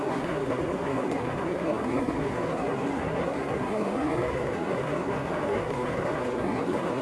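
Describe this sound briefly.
Steady cabin noise of an Airbus A320 in flight, heard from a window seat beside the wing: its IAE V2500 turbofan engine and the rush of airflow, with a steady high whine over the top.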